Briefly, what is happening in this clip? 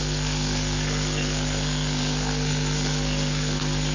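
Steady electrical mains hum with an even hiss underneath and a few faint scattered ticks.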